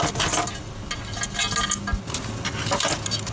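Kitchen scissors snipping through the shell and legs of a raw blue swimming crab over a stainless steel bowl, an irregular series of sharp snips and cracks.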